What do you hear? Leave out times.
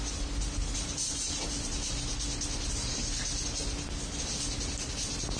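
Felt-tip marker writing on a sheet of paper: faint, soft scratching pen strokes, over a faint steady hum.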